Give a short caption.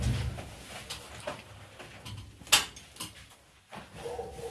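Scattered clicks and taps of hand tools and metal fittings being worked at an air-conditioner's copper pipe joint.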